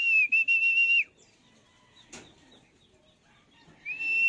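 Two long, loud whistles, each a high steady note with a slight warble and a few short breaks. The first fills the opening second; the second starts near the end. This is a pigeon fancier whistling to call circling racing pigeons down to the loft. A single sharp click comes about halfway between them.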